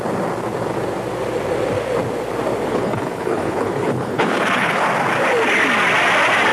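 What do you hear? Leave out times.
Continuous battle sound of artillery fire and gunfire.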